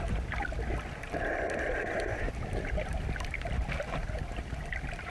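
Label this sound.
breathing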